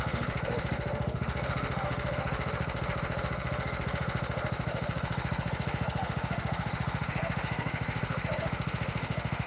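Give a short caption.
Honda 9 HP single-cylinder four-stroke petrol engine of a power tiller running steadily at idle, in neutral with the PTO disengaged.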